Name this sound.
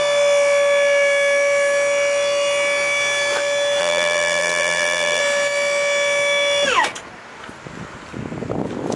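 hydraulic pump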